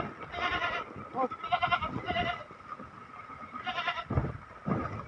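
Goats bleating, about five short bleats spread over a few seconds.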